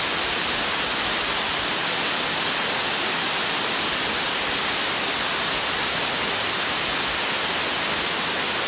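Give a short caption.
Amicalola Falls' water rushing down, heard close: a loud, even, unbroken wash of noise.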